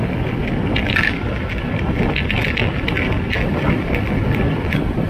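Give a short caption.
Steady wind and riding noise on the microphone of a camera carried on a motorcycle leaning through bends.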